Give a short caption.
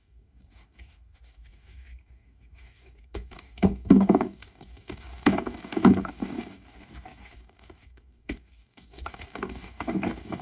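A molded block of gym chalk mixed with glitter being snapped and crushed by hand: sharp cracks and gritty crunching as it crumbles into powder.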